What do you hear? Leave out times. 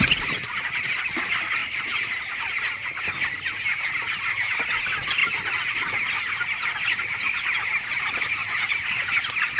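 A large flock of 22-day-old broiler chickens calling together: a steady, dense chatter of many overlapping high-pitched calls. A few short knocks stand out.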